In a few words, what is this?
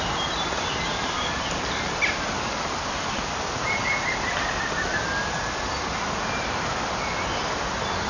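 birds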